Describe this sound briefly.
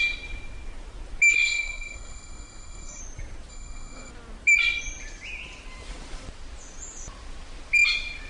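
Blue magpie calling.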